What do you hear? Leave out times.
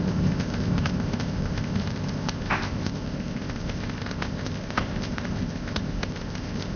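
Fish grilling over burning charcoal briquettes: a steady sizzle with frequent sharp crackles and pops, over a low steady hum.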